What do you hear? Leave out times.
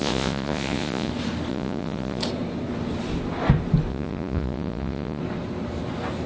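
A person shifting and rolling over on a padded vinyl treatment table.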